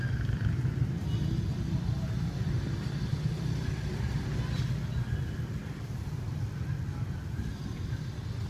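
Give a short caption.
Steady low rumble of motor traffic, with motorcycle engines, and voices in the background now and then.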